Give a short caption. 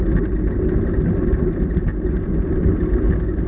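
Steady low rumble of wind and tyres on the salt heard inside the cockpit of the KillaJoule electric streamliner motorcycle as it rolls along, with faint light ticks over it.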